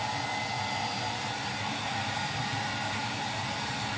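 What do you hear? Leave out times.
Handheld hair dryer running steadily, blowing air through a dog's thick fur.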